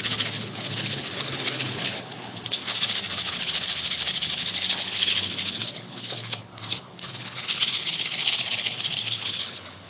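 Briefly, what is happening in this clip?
Hand sanding of ice-cream-stick wood: sandpaper rubbing back and forth along a carved wooden keris blade, a scratchy hiss broken by a few short pauses.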